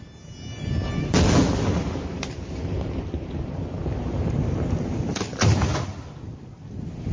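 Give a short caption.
Fireworks going off at close range.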